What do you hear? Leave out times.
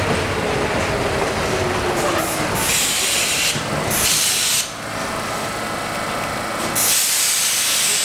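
Vintage R33 and R36 subway cars rumbling and clattering along an elevated track, slowing to a stop at the platform.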